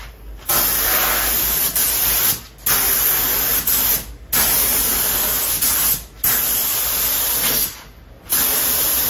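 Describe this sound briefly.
Gravity-feed spray gun spraying undercoat.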